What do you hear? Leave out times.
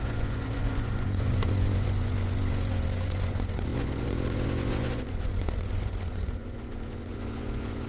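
BMW F800ST's parallel-twin engine through a Blue Flame twin-port exhaust with both baffles in, heard from the bike while riding.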